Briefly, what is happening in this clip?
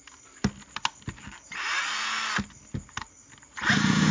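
Black & Decker cordless drill motor run in a series of short trigger bursts, each spinning up and stopping.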